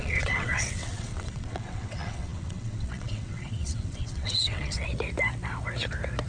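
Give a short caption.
Hushed, whispered voices in scattered snatches over a steady low hum.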